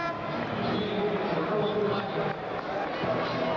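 Arena horn at the scorer's table, a steady held tone that cuts off about a third of a second in, signalling a substitution. After it comes the steady noise of the arena crowd.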